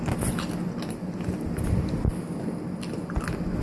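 A Pekingese chewing a treat: scattered small crunches and clicks, with one sharp louder crunch a little past halfway.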